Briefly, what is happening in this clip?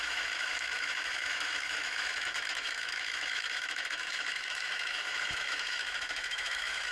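Carbide wood-turning tool cutting a spinning wooden spindle on a Craftsman wood lathe, with the lathe's motor running: a steady scraping hiss.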